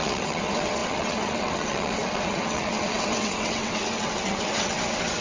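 Steady low hum and even background noise of running machinery.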